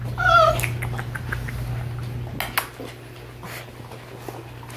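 A puppy gives one short, high, wavering whine, about half a second long, near the start. A few faint clicks and taps follow.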